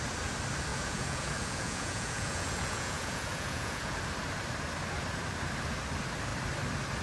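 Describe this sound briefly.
Steady outdoor background hiss.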